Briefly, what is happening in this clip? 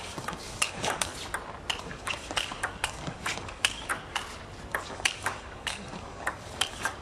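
A table tennis rally.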